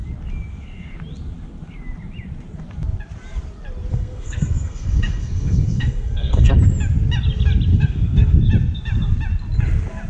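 Water birds calling: a quick run of short, repeated calls, thickest in the middle, over a low rumble.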